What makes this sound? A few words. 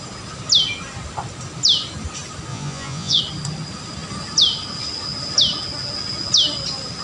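bird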